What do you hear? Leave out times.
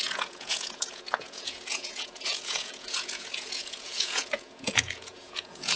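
Plastic crinkling and rustling as reusable storage bags and their packaging are handled, in irregular crackles.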